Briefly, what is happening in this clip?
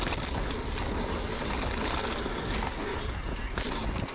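Mountain bike rolling down a dirt trail: a steady rush of wind on the microphone and tyre noise.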